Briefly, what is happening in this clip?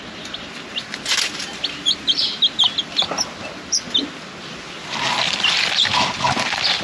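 Ten-day-old chicks peeping.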